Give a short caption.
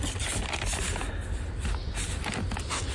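Vinyl LP record jackets being flipped through one by one in a cardboard box: a run of soft rustles and light taps of cardboard sleeve against sleeve.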